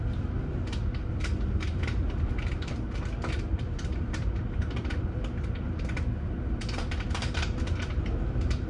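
Leyland Atlantean double-decker bus under way, its rear-mounted Leyland O.680 diesel running with a steady low drone. Over it the Alexander body rattles and clicks in irregular clusters, busiest about half a second in and again near the end.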